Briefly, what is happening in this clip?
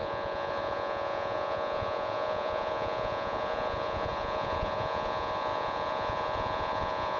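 Caloi Mobylette moped's small two-stroke engine running steadily under way, its pitch drifting slowly up and down with road speed.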